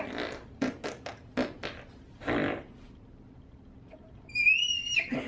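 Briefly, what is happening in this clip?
A man blowing a series of raspberries against a baby's cheek and neck, making wet, fart-like bursts.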